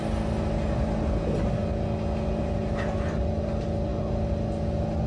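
Steady hum inside a Kawasaki C151 MRT train car as its doors slide shut, with a short knock about three seconds in as they close.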